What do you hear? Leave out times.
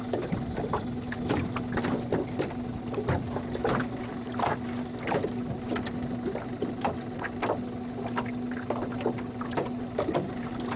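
A boat's motor runs with a steady low hum while small waves slap and knock against the hull over and over.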